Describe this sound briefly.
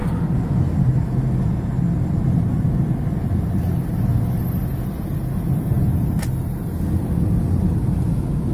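Steady low engine and road rumble of a car driving, heard from inside the cabin.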